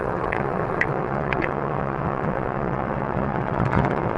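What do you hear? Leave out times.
Roller coaster train running on its track with a steady rumble and a few sharp clicks.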